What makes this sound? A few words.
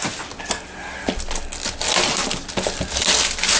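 shrink wrap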